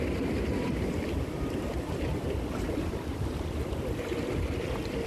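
Seaside ambience: a steady rush of wind and sea water, with wind rumbling on the microphone.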